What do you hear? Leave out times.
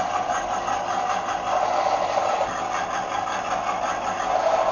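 Electric drive motor and WPL two-speed gearbox of a 1:10-scale RC Willys MB jeep whining steadily as the model drives slowly.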